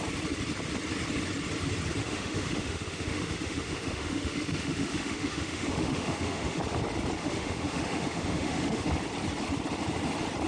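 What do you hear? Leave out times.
Express passenger train running, heard from inside the carriage.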